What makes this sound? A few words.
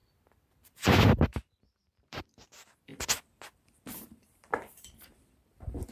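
footsteps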